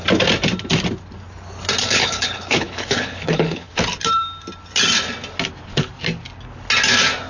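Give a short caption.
Scrap items being handled.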